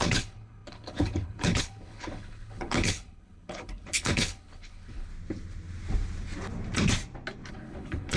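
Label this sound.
ceiling panels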